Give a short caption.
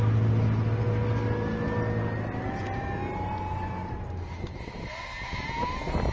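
Brushless outrunner motor (N5065, 270kv) on a DIY electric scooter whining as it runs.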